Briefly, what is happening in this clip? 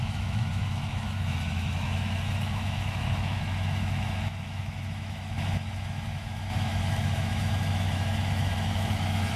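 John Deere 6920 tractor's six-cylinder diesel engine running steadily as it pulls an air seeder sowing wheat, with a steady high whine over the deep engine hum.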